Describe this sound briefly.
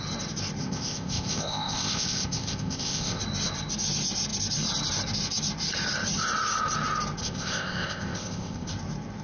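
Fingertips rubbing across a pastel drawing on paper to blend the colour: a faint, scratchy rubbing that swells and fades in long strokes.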